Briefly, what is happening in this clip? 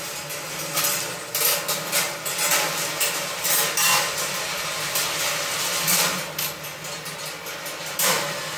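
7/8-inch glass marbles rolling along a stainless-steel wire rolling-ball sculpture, with irregular clicks and clinks as they strike the rails and each other, over a steady low hum.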